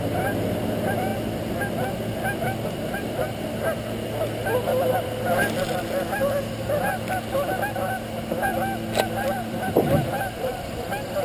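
A flock of geese honking faintly, a dense, continuous chorus of many short calls, with a few knocks in the middle.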